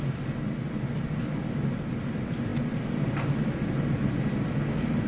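Steady low rumble of room background noise in a pause between speakers, with a faint brief rustle about three seconds in.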